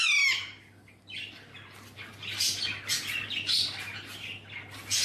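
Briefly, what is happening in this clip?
Alexandrine parakeet chick squawking.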